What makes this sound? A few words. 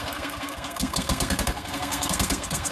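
tractor engine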